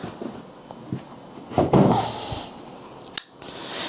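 Cardboard packaging being handled: a single thump about two seconds in as the lifted-off box sleeve is set down, a soft rustle of cardboard after it, and a brief sharp click near the end.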